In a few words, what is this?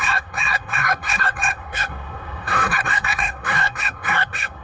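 goose call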